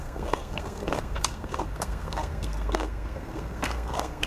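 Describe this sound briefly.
Close-up chewing of a meal of shrimp pulao and fried fish eaten by hand, with irregular sharp crunches and wet mouth clicks throughout, over a low steady hum.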